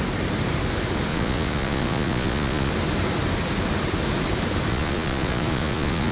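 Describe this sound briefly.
Water pouring over a low weir into a pool: a steady, even rush.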